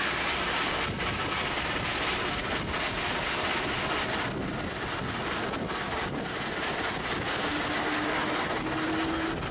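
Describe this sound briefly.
Onboard running noise of a 1911 Stanley Model 85 steam car driving uphill: a steady mechanical rumble with wind buffeting the microphone.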